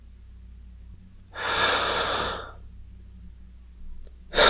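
A man breathing close to the microphone: a long breath out like a sigh about one and a half seconds in, then a sharper breath near the end.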